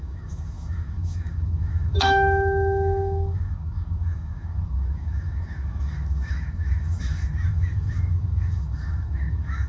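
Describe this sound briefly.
Crows cawing in repeated short calls over a steady low hum.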